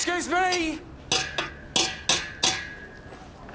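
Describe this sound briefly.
Metal clanking.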